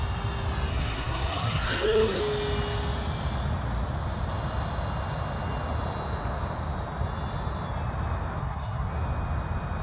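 Radio-controlled OV-10 Bronco scale model flying overhead: the high whine of its twin motors and propellers. The pitch jumps up about one and a half seconds in, then glides slowly downward as the plane passes.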